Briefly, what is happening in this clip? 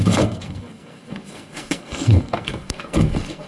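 Irregular rustles and knocks.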